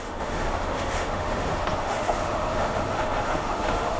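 2012 Suzuki V-Strom DL650's 645 cc V-twin engine running steadily at low trail speed.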